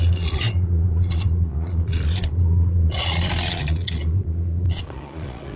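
A metal scraper blade scraping over fresh black sealant and concrete in several irregular strokes, the longest about three seconds in, as the sealant is pressed firmly into a crack. A steady low rumble runs underneath.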